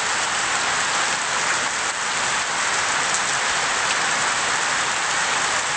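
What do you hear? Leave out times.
Heavy rain falling steadily: a dense, even hiss of drops with no breaks.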